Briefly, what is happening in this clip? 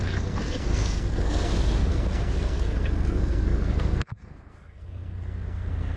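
Heavy wind buffeting the microphone over the wash of open-sea water along a boat's hull.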